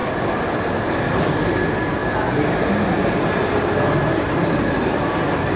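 Steady rumble and hiss of a rail train running in a station, even throughout with no distinct knocks or calls.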